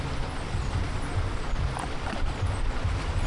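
Wind buffeting the microphone in an uneven low rumble, with one sharp click about two seconds in.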